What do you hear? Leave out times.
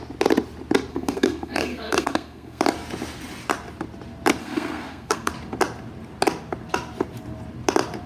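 Jumbo silicone pop-it fidget toy, its bubbles pressed one after another by fingers.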